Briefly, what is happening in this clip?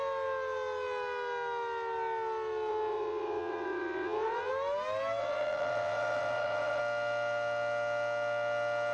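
Federal Signal (FS&S) 3T22 outdoor warning siren sounding its monthly test.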